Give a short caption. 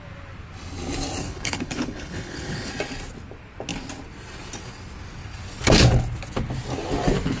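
Hands handling a new Stihl MS 271 chainsaw: irregular clicks and knocks of its plastic housing and parts.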